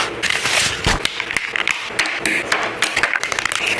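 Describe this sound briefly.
A cardboard shipping box and a toy's cardboard packaging being opened and handled: a dense, irregular run of crackles, scrapes and sharp clicks.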